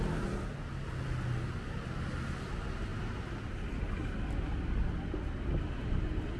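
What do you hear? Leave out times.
City street traffic: cars and motor scooters running past.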